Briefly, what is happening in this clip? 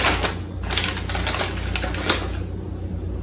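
Foil bag of Lay's chips crinkling in the hand, a series of short crackles as it is lifted, shaken and reached into for a chip.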